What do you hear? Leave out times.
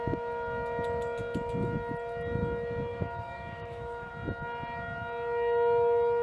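Sentry 10V outdoor warning siren sounding a steady single tone during a tornado siren test.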